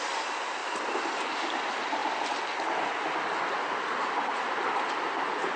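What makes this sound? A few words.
footsteps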